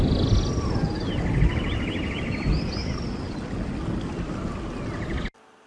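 Produced intro soundtrack: a deep rumble with high, whale-like gliding calls and a buzzing trill over it. It cuts off suddenly near the end, leaving faint room tone.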